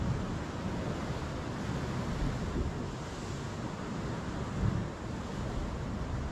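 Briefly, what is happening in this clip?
Steady rush of ocean surf breaking, with wind on the microphone.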